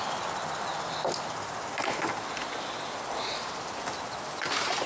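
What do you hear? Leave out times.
Steady faint outdoor background.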